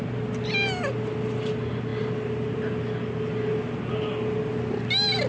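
Two short, high-pitched cries from a newborn kitten, one about half a second in and one near the end, each falling in pitch, over a steady low hum.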